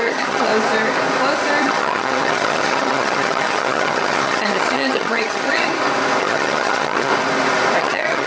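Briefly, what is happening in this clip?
Milling machine spindle starting up and running steadily at 600 RPM, spinning an edge finder in the chuck. The sound holds a constant pitch with several fine steady tones.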